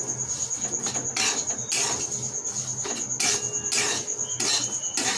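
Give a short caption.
Metal spatula scraping and knocking against a metal kadai while semolina, peanuts and onion are dry-roasted without oil.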